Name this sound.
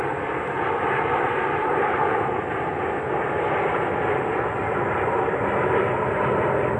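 airplane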